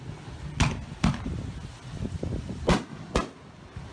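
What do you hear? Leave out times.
Aerial fireworks bursting overhead.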